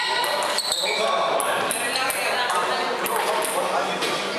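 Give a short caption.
Table tennis ball bouncing with short clicks between points, under people talking in a large, echoing hall.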